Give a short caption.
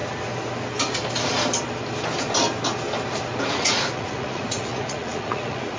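Scattered light clicks and taps with faint rustling as a cat paws and noses at hard crab shells in a plastic-lined foam box, over a steady low hum.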